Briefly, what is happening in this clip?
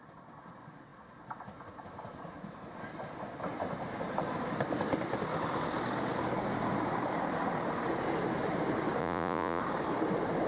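Two coupled Class 170 Turbostar diesel multiple units passing through the station.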